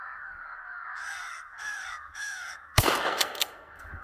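Crows cawing in a steady chorus, with three loud caws close by about a second in, then a sharp shotgun blast a little later, followed by a few smaller cracks.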